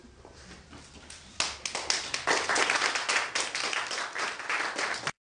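Audience applauding: a few scattered claps about one and a half seconds in, quickly building into dense clapping, which cuts off abruptly near the end.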